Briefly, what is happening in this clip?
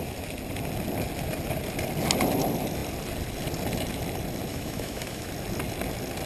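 Corratec mountain bike rolling along a gravel road, heard from a handlebar-mounted camera: a steady rumble and rattle of the tyres and frame over the loose surface, with a few sharper knocks from bumps.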